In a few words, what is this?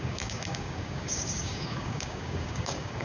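birds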